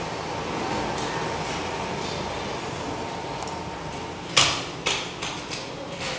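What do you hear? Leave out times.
Sharp impacts from a Kuk Sool Won martial-arts form performed on a wooden floor.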